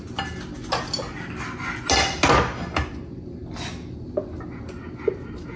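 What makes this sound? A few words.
blender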